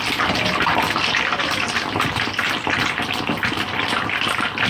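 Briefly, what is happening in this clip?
Battered fish pieces deep-frying in hot oil: a steady sizzle of fine crackling.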